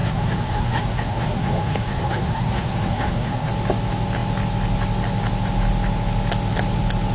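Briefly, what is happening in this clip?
A rabbit crunching and chewing food.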